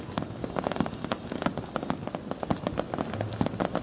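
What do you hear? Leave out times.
Fireworks going off in a dense, continuous barrage.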